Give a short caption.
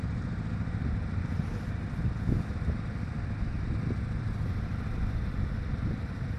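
Rally car engines.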